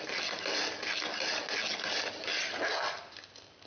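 Steel ladle stirring thickened chicken soup in an aluminium pot, with repeated clinks and scrapes of metal on metal and liquid sloshing. The sound grows quieter about three seconds in.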